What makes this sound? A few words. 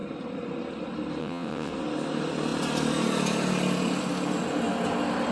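road traffic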